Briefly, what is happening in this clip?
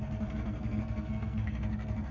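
1969 Plymouth GTX's fuel-injected 440 V8 with ceramic-coated headers and free-flow exhaust, idling steadily at the tailpipes shortly after a cold start.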